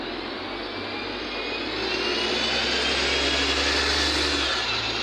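NefAZ 5299 city bus, rear-mounted Cummins ISBe six-cylinder diesel with Voith automatic gearbox, pulling away from a stop close by. The engine grows louder about one and a half seconds in under a rising whine, and the pitch dips briefly near the end before climbing again.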